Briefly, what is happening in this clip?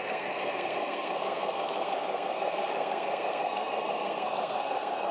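Radio-controlled 6x6 truck running under load as it pulls a gravel-loaded dump semi-trailer.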